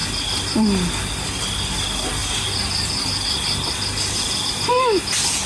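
Night insects, crickets, chirring steadily with a fast high pulsing. Over it come two short hummed voice sounds, a brief falling one about half a second in and a longer arched one near the end: murmurs of a person enjoying the food as she eats.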